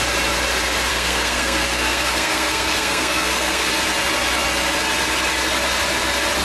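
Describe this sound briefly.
Mercedes engine with KE-Jetronic fuel injection running steadily at raised revs, held up for the EHA current test.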